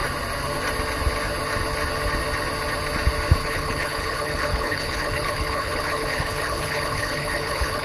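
Mini lathe switched on and running steadily, the motor and spindle gear train giving a steady machine hum and whine that starts abruptly, with a couple of light ticks a little past the middle.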